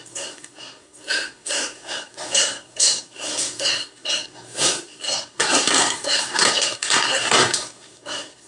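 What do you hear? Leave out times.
Irregular clicks, knocks and rattles of hard plastic parts being handled and taken out of a plastic carry case: a 12 V cordless drill kit's case, battery, charger base and adapter cable.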